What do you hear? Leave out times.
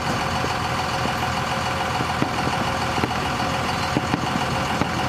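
A steady engine-like hum holding several fixed tones, with faint scattered pops.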